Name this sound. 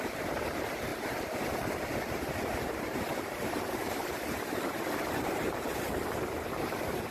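ocean waves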